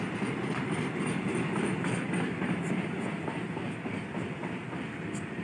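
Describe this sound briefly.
Long freight train of loaded flatcars rolling past.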